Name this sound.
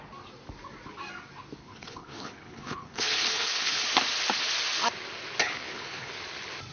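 stir-fry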